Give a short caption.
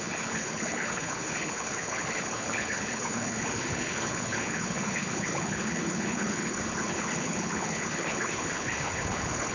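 Chinese-built JS-class 2-8-2 steam locomotive working toward the listener.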